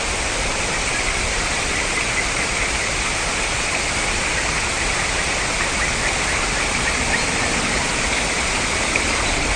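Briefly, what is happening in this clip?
Steady, loud rushing hiss that does not change.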